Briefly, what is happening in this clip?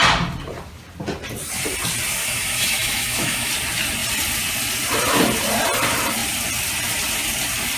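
Two sharp knocks.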